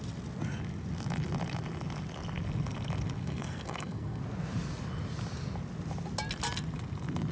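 Foil-lined dehydrated meal pouch crinkling as it is handled over a metal camping pot, with a few sharp crackles a little before the end, over a steady low rumble.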